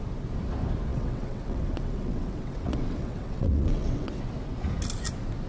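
Low background noise of a large hall, with a few faint clicks and a dull low bump just past the middle.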